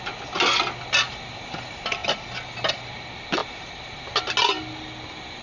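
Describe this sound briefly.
Aluminium camp cookware clinking and clanking as pots, lids and a tin cup are handled and set down.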